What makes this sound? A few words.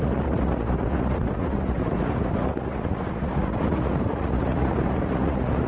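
wind noise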